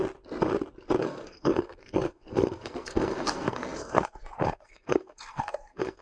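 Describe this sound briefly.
Ice cubes being bitten and chewed close to the microphone.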